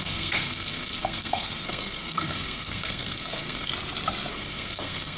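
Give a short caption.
Garlic, onion and tomato sautéing in oil in a pot: a steady sizzle, with a spoon stirring through them and clicking against the pot now and then.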